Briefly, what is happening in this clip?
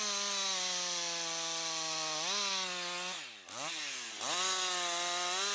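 Husqvarna 560XP two-stroke chainsaw cutting into a tree trunk at full throttle during felling cuts, its pitch sagging and recovering as the chain bites.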